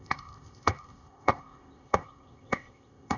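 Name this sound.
hammer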